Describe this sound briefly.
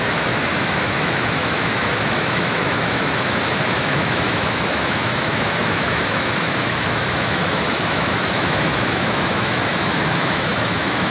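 Waterfall cascading down stepped rock: a loud, steady rush of falling and splashing water.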